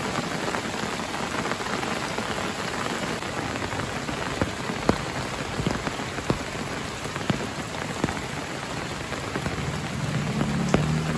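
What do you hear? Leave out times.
Steady rain falling on foliage and a wet path.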